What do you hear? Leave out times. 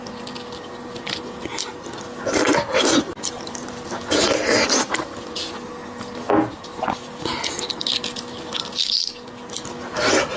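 Close-miked eating sounds: irregular slurps and sucks as beef bone marrow is drawn out of cut bones.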